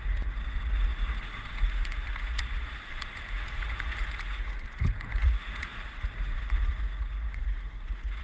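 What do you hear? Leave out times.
Mountain bike ridden fast down a dirt track, heard from a helmet camera: a steady rush of wind and tyres rolling over dirt and gravel, with scattered sharp knocks and rattles from bumps.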